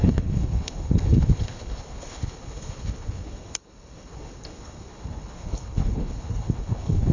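Strong wind buffeting the camera microphone in uneven gusts. A sharp click about halfway is followed by a brief lull before the gusts build again.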